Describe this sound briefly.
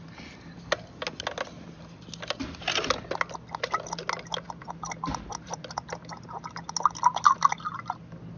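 Plastic toys being handled: scattered clicks, taps and rattles as a toy gas pump's nozzle and parts and small plastic figures are moved by hand.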